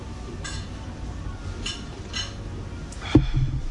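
A few short slurps of ramen broth drunk straight from a large bowl held to the mouth. About three and a half seconds in comes the loudest sound, a heavy thud as the big ceramic bowl is set down on the table.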